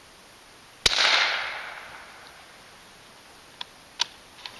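A suppressed .308 bolt-action rifle fires one subsonic round about a second in: a single sharp report with an echo that fades over about a second. Near the end come several short metallic clicks as the bolt is worked to chamber the next round.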